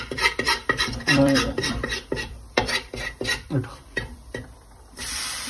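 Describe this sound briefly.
A metal spoon scraping and clinking against a stainless-steel pan as onion masala is stirred, in many quick strokes.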